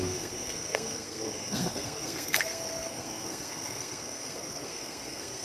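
A steady high insect chorus, like crickets, over faint water sounds from a small boat moving through floodwater, with a few soft clicks and knocks in the first half.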